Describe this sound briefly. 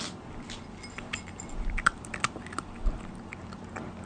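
A cat crunching and chewing dry kibble from a ceramic bowl.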